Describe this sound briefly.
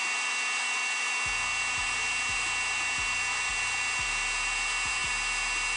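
Electric heat gun running steadily on high heat: a constant rushing of air with a steady high-pitched whine from its fan.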